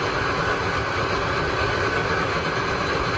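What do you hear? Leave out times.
Onboard sound of a radio-controlled truck's electric motor and gears whining steadily as it drives over rough ground.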